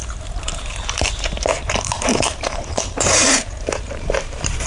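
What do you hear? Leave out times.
Close-miked eating by hand: crisp bites into lettuce-wrapped rice and chewing, with frequent sharp crunches and wet squelches of fingers mixing rice into dal.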